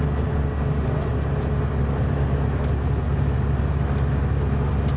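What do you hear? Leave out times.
Mercedes-Benz O560 Intouro coach under way, heard from inside the passenger cabin: a steady diesel engine drone over road and tyre noise, with scattered small clicks and rattles.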